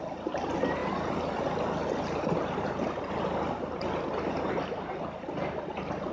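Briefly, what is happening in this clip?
Shallow stream running and trickling over river rocks, heard close to the water surface, with a few light knocks.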